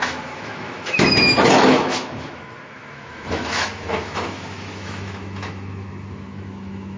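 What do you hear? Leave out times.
Lift car doors sliding shut.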